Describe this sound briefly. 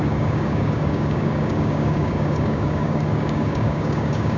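A school bus burning in a full fire, over a steady low drone.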